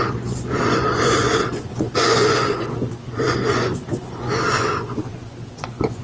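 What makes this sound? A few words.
breathing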